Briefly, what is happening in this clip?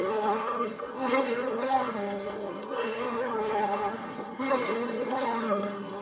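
Church bells ringing, strike after strike in steady succession, each bell ringing on into the next.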